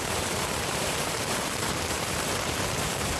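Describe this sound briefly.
Storm rain and wind on a tent's flysheet, heard from inside the tent: a steady rush of noise that swells and eases slightly, with a strong low rumble underneath.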